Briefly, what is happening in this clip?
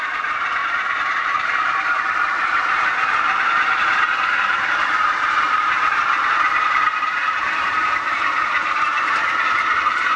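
Model diesel locomotive's DCC sound decoder playing a diesel engine note through its small speaker as the train runs, with wheels rattling on the track.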